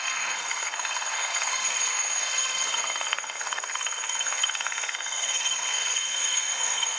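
IAR 330 Puma military helicopter hovering close by: the steady high whine of its twin turboshaft engines over a rapid, even chopping of the main rotor blades.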